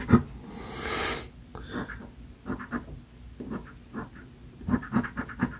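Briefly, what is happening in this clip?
A coin scraping the coating off a scratch-off lottery ticket in quick, short back-and-forth strokes.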